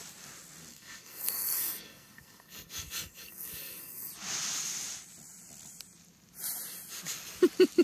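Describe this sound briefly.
French bulldog snorting and wheezing in separate breathy bouts as it is petted on a fuzzy blanket.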